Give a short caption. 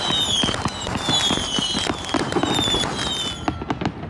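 Fireworks display: a dense, continuous crackle of bursts with repeated deep booms.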